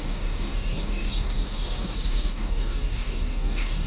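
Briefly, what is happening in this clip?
Two dogs play-fighting, with a few short, sharp scuffles and snaps.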